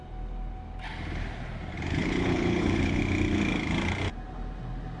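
Motorbike engine starting and revving, louder from about two seconds in, then cutting off abruptly just after four seconds.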